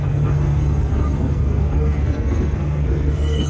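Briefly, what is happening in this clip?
New R211A subway cars rolling slowly past on the rails.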